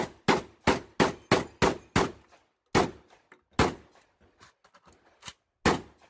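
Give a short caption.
Gunshots from a box-magazine semi-automatic shotgun shot at speed on a practical shooting stage.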